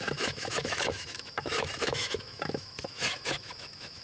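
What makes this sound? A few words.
insects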